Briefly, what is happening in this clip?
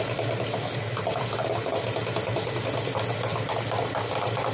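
Kitchen tap running steadily into the sink.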